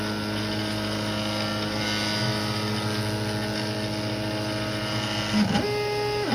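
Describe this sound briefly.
X-Carve CNC router's Z-axis stepper motor whining steadily as it lowers the V-bit onto a touch-plate probe, which zeroes the bit's height.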